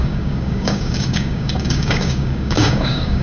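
Panini Prizm basketball cards being flipped and slid against each other in the hands, a run of light clicks and rustles, with one sharp, louder click about two and a half seconds in.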